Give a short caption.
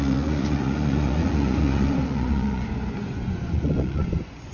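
McNeilus rear-loader garbage truck running its packer cycle: the engine is held at raised revs to drive the hydraulics while the packer blade compacts the load in the hopper.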